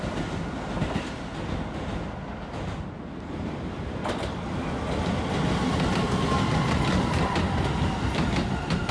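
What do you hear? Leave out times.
Electric commuter trains of the Keisei Main Line at a station, with wheels clattering over rail joints.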